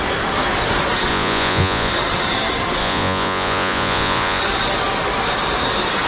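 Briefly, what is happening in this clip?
Steady rush of water running down into the slide's enclosed tube, with a few soft thumps.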